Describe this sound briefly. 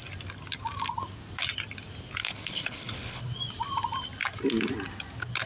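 Steady drone of insects with short, repeated bird calls over it, and scattered sharp clicks and taps.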